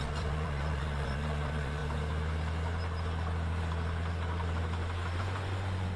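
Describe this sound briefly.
Komatsu D51PX bulldozer's diesel engine running steadily under work.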